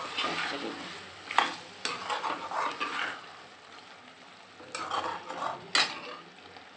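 Peas and potatoes in masala frying in a metal kadhai, stirred and scraped with a slotted metal spatula: a soft sizzle under scraping, with a few sharp clicks of the spatula against the pan, the loudest about six seconds in.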